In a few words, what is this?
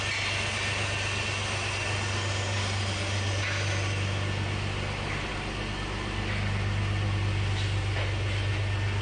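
car engine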